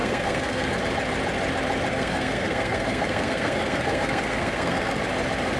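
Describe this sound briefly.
Chevrolet pickup truck's engine idling steadily, as it ran before being worked on.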